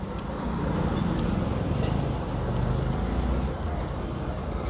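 Road traffic: a motor vehicle's low engine rumble that swells about a second in and eases off near the end.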